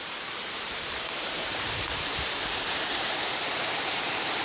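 Wind blowing over the microphone: a steady rushing hiss that builds slightly, with a couple of faint clicks.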